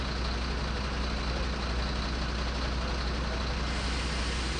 Morgens in einer kleinen Seitenstraße der Fußgängerzone. Ein Müllwagen mit laufendem Motor wird beladen und fährt weiter.
early in the morning, a garbage truck in the narrow road, loading and driving away
Projekt - Stadtklang//: Hörorte - topographic field recordings and social ambiencesrecordings and social ambiences
Essen, Germany, May 2011